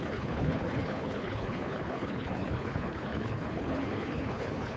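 Steady low wind rumble on the microphone of a camera moving with a cyclist.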